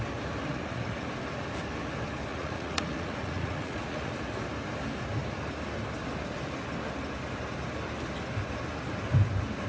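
Steady background noise of a large open-sided shed holding a quiet congregation, with a single sharp click about three seconds in and a few dull bumps near the end.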